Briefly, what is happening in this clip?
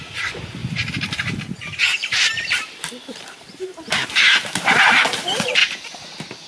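A crowd of vultures squabbling over a carcass.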